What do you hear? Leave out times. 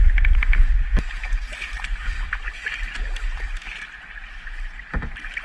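Kayak paddle strokes and water splashing and lapping against a plastic kayak hull, with wind rumbling on the microphone at times.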